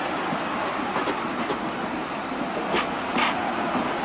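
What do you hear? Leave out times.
Narrow-gauge steam train passing close by.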